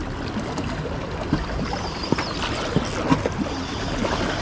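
Water lapping and slapping close by, with wind on the microphone and scattered small ticks.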